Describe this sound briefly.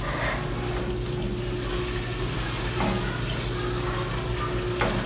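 Crushed malt being poured into mash water and stirred in with a paddle: a faint, soft rustle with a few light knocks, over a steady low hum.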